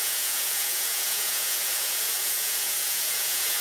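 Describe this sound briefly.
High-frequency-start plasma cutter arc cutting 5 mm steel plate at 15 amps: a hard, steady hiss of the arc and its air stream that starts abruptly. The current is too low for this thickness and the cut does not go all the way through.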